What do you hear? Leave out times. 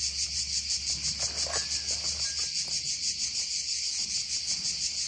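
Steady chorus of insects, a shrill high buzz pulsing rapidly.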